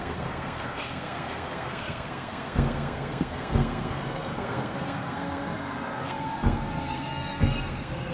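Aerial ladder fire truck's diesel engine running steadily as the truck pulls up and stops, with four short low thumps.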